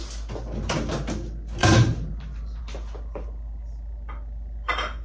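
Kitchen handling sounds: a rustle, then one sharp knock about one and a half seconds in, then a few light clicks and taps as a plastic margarine tub is handled on the counter.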